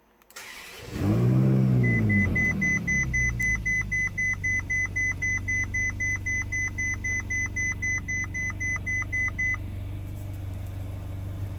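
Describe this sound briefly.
Warm start of a Ferrari California's V8, heard from inside the cabin: a few clicks, a brief crank, and the engine catches with a rev flare before settling to a steady idle.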